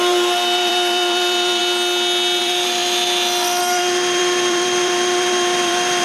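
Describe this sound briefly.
Table-mounted router running at speed while a mahogany board is fed along the fence, cutting a groove: a steady motor whine with the hiss of the bit cutting wood.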